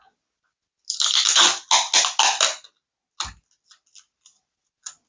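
Tape pulled off a roll in a handheld tape dispenser, a crackling rip lasting a little under two seconds, followed by one sharp knock and a few faint clicks.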